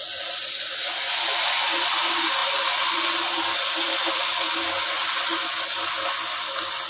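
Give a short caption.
Dosa batter sizzling on a hot non-stick tawa.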